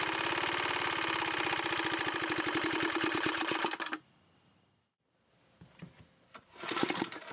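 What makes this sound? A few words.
small engine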